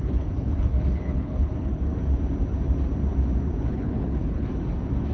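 Steady low rumble inside an R68A New York City subway car as it pulls out of a station and picks up speed.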